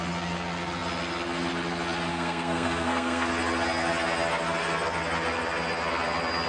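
Helicopter hovering overhead: a steady drone of engine and rotor over a constant roar, heard through an old camcorder's built-in microphone.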